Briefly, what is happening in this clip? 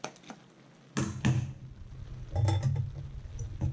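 Wooden spoon knocking and scraping against a metal mesh strainer and a stainless steel pan as rice is spooned out and spread in the pan: irregular taps.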